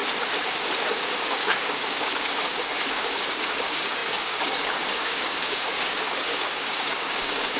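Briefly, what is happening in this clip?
Stream water running: a steady, even rush with a few faint ticks over it.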